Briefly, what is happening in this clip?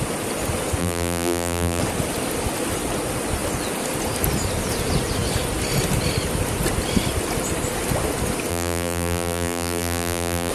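Shallow river flowing over rocks: a steady, continuous rush and babble of water.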